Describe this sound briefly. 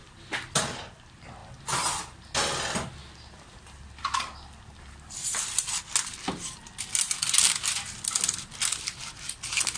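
Dry pancit canton egg noodles rustling and crackling as they are tossed in a wok with a spatula and ladle, with irregular scraping strokes of the utensils against the pan.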